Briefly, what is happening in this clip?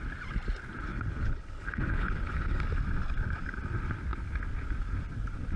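Kayak paddle strokes: the blades dipping and pulling through calm water on alternate sides, with splashes and drips and scattered small ticks.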